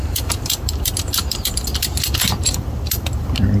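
Irregular sharp metallic clicks and clinks from the stock positive battery terminal clamp and its cable ends being handled and worked loose.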